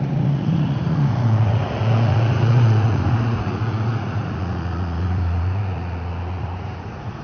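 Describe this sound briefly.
A motor vehicle passing on a wet road.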